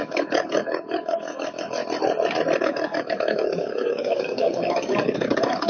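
Motorcycle engines running with a fast, rough pulsing, inside the wooden drum of a well-of-death stunt show.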